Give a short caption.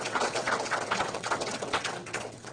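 Audience applauding.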